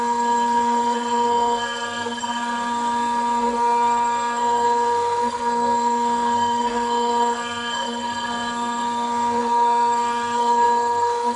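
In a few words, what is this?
CNC router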